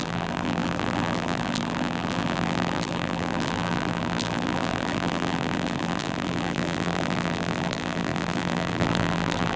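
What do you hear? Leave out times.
Diesel engine of a truck-mounted crane running under load while lifting a locomotive wheelset, its pitch rising and falling.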